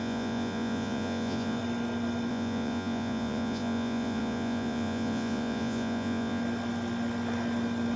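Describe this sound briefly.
Steady machine hum with a strong, unchanging tone.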